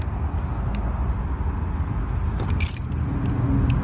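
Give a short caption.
Wrench and battery cable clamp clinking on the battery terminal as the cable is refitted and tightened.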